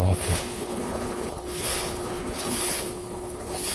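Potter's wheel spinning with a steady hum, a short high swish repeating about once a second as wet clay turns under the potter's hands.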